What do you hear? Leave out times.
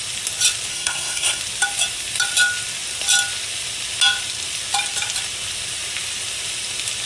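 Sliced onions sizzling in oil in an enamelled pan, a steady hiss.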